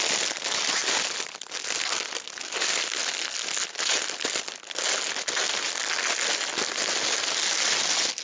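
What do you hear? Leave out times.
Clear plastic packaging bag crinkling and crackling as it is opened and satin boxing trunks are pulled out of it, with many sharp crackles.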